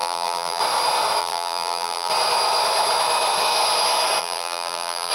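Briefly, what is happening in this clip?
Two HO scale Athearn SD40-2 model locomotives with SoundTraxx Econami sound decoders running. Recorded EMD diesel engine sound plays from their small sugar-cube speakers, mixed with the model's motor and wheel noise on the track.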